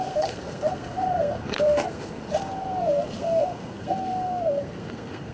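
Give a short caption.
A bird cooing: a run of short, level notes.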